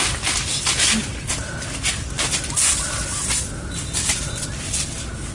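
Leafy branches rustling, with scattered sharp snaps and cracks of twigs, thickest in the first second or so and thinning out later.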